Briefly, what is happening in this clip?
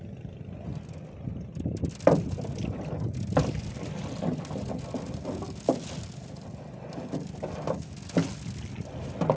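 Repeated knocks, clacks and rustling as a long collapsible framed trap net (lú) is lifted and paid out over the side of a boat, over steady wind rumble.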